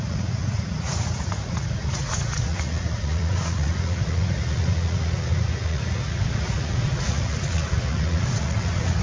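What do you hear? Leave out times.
Steady low engine-like rumble, with a few short, faint high-pitched ticks scattered through.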